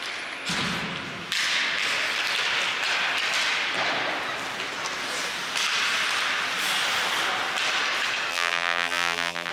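Ice hockey play in a rink: sticks and puck clacking and skates hissing on the ice, with a heavy thud about half a second in.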